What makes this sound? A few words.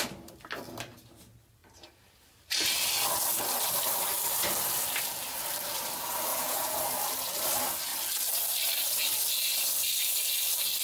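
running water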